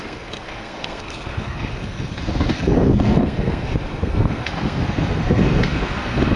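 Wind buffeting the microphone outdoors, growing stronger about two and a half seconds in, in uneven gusts.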